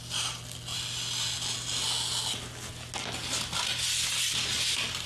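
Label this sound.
foam board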